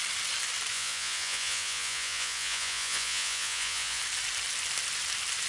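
Pork and vegetable pieces (carrot, onion) sizzling in a hot frying pan: a steady, even hiss.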